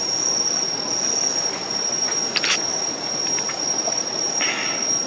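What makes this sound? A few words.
cricket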